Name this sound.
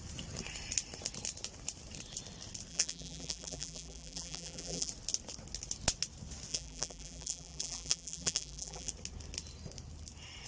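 campfire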